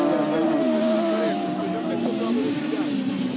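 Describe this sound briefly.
Engines of several dirt-track race cars racing at once, their pitch rising and falling repeatedly as they accelerate, lift off and change gear through the corners.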